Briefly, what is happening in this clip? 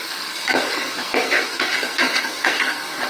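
Soaked jeera samba rice being scooped out of a steel bowl into a metal pot of masala: a spoon and hands scrape and clink irregularly against the bowl and pot rims, with stretches of grains rustling as they drop in and are stirred.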